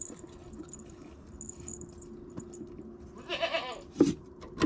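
A goat bleats once, briefly, about three and a half seconds in, followed by a few sharp knocks.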